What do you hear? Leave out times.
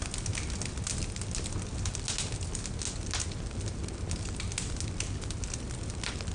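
Wood fire crackling: irregular sharp snaps and pops over a steady low rumble of the burning logs, a few snaps louder than the rest.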